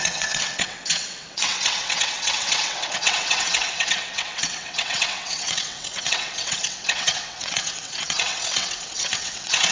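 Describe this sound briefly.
Military drummers playing drumsticks on wooden stool seats: fast, rattling rolls and crisp strokes.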